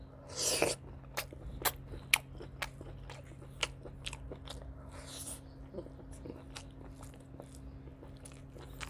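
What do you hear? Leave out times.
Close-miked eating of chicken liver and gizzard curry with rice.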